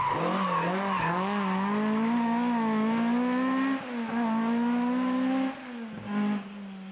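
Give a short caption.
Historic rally cars passing one after another at racing speed, among them a Ford Escort RS1800 and a BMW M3 E30. Each engine revs hard, rising and falling through quick gear changes, with tyre squeal as the cars slide through the bend.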